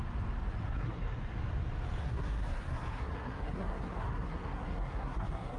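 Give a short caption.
City street traffic: a steady low rumble with cars swelling past now and then.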